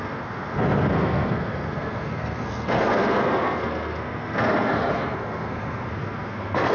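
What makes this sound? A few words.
gunfire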